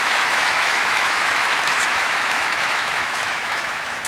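Audience applauding steadily, dying down slightly near the end.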